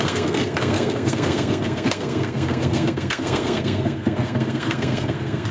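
Fisher & Paykel washing machine drum spinning on its 42-pole Smart Drive motor, with a VCR and a sealed lead-acid battery knocking and clattering around inside it. There is a steady low hum under frequent irregular bangs.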